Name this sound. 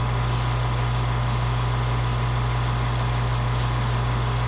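airbrush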